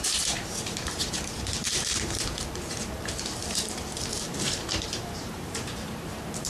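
A baseball card pack wrapper being torn open and crinkled: a run of short crackles and rips, loudest in the first two seconds, then fainter rustles and ticks as the cards are pulled out.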